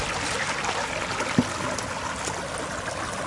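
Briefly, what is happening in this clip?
Shallow floodwater running and lapping over a line of rocks as a steady wash.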